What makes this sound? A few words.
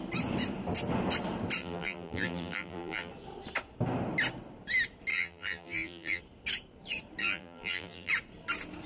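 bird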